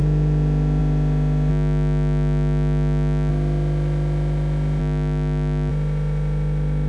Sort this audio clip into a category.
Sound effects > Objects / House appliances